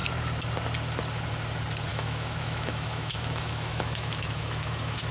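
Scattered light clicks and clinks of gear being handled at a shooting bench, more of them near the end, over a steady low hum.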